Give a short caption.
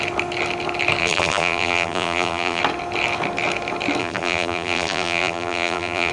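Model eccentric punch press running, belt-driven by a small model electric motor: a steady motor hum with the press's light, rapid mechanical clatter.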